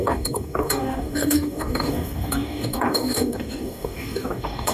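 Alligator-clip leads being clipped onto metal electrode strips in a glass beaker: scattered light clicks and taps of metal on metal and glass, about one every second or so.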